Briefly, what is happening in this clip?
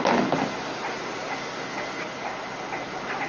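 Black tourmaline (schorl) mineral specimens being handled.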